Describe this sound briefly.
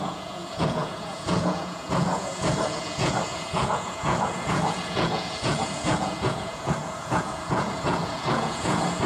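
Steam locomotive getting a train under way, its chuffing exhaust beats quickening and growing louder as it approaches, over a steady steam hiss.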